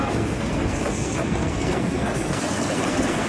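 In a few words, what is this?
freight train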